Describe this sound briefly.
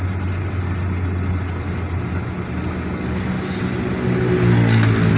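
Engine and road noise heard from inside a moving vehicle. A steady low engine drone shifts in pitch as the speed changes.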